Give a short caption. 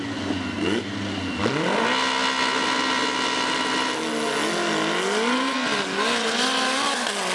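Drag-racing car engines revving: a few short blips.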